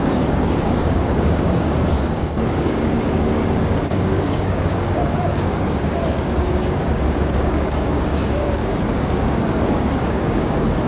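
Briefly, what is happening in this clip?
Vervain hummingbird singing from a treetop perch.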